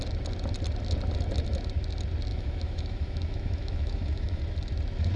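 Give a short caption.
Yamaha Super Ténéré parallel-twin motorcycle engine running at low road speed on a rough gravel descent. A steady deep rumble is overlaid with constant rattling and clatter from the bike jolting over the bumps.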